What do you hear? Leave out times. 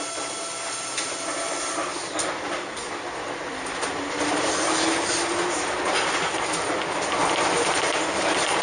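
Electric commuter train heard from on board as it pulls away. A motor hum rises in pitch as it accelerates.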